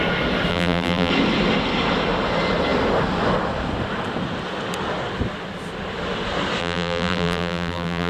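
Airbus A350's Rolls-Royce Trent XWB engines as the airliner passes low on final approach: a steady jet rush and rumble with a faint high whine falling slowly in pitch near the start, easing a little midway before building again.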